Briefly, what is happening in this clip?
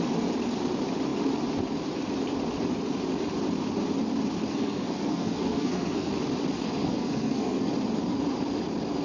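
A steady, loud low rumbling drone with no clear pitch, of the kind reported in 2011 as unexplained 'strange sky sounds'.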